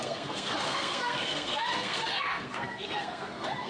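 Background voices of other people talking, high-pitched like children's voices, with the loudest, higher calls a little after two seconds in.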